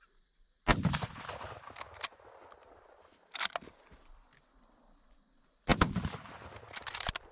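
Two rifle shots about five seconds apart, each a sharp crack that rolls off in echo, with shorter clicks and knocks between them.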